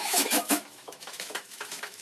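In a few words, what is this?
plastic wrap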